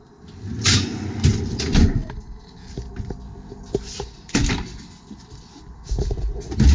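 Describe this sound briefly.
A stainless French-door refrigerator's freezer drawer and doors being opened and handled: irregular knocks and clunks of the drawer, doors and plastic bins, with short rustles between them.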